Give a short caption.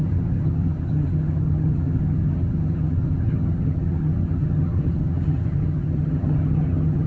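Leslie Locke Play It Again Sam ceiling fan running steadily, its motor giving an even, low hum.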